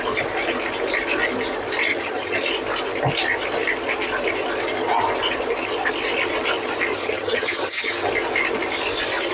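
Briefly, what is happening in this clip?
A metal ladle stirring a stainless-steel pot of sour soup, with scattered sharp clicks of the ladle against the pot over a steady hum from the induction cooktop.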